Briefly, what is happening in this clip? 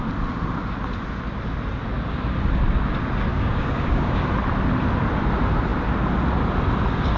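Road traffic on a wide multi-lane city road.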